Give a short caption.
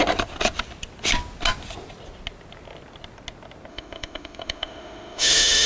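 Handling a DJI Inspire 2 drone at its hard foam-lined case: scattered clicks, knocks and rubbing as the drone and its two batteries are fitted.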